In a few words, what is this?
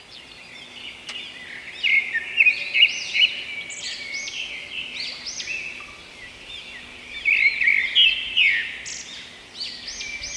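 bird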